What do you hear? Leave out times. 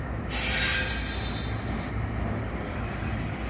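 Freight train with diesel locomotives rumbling steadily across a steel truss railway bridge, with a low running hum.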